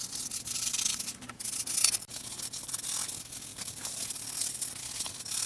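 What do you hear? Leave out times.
Small bristle brush scrubbing a plastic model-car body in soapy water: a steady wet scratching with a few faint knocks.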